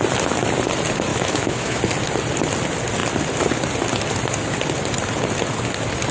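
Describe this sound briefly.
Steady rain falling on forest foliage, with many separate drops heard close by and a steady high hiss above it.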